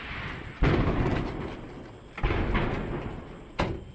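Explosions at a burning ammunition dump going off in a chain reaction: a big blast about a second in and another about two and a half seconds in, each dying away in a long rumble, then a short sharp crack near the end.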